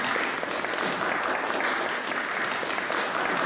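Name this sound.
applause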